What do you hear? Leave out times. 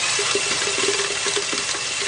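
KitchenAid Professional 6000 HD stand mixer running, its flat beater churning thick cake batter in the steel bowl.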